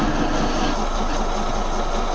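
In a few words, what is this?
lathe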